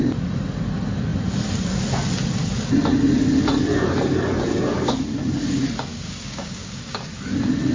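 Metal ladle scraping and clacking against a carbon-steel wok while long beans, onion and egg are stir-fried, with steady sizzling over the rushing flame of a gas wok burner. The sizzle grows louder about one and a half seconds in, as the beans go into the pan.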